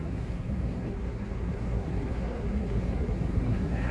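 Street traffic: a steady low rumble of vehicles with a faint, even engine hum.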